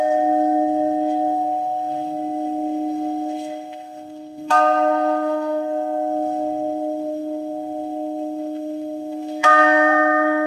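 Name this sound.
church bell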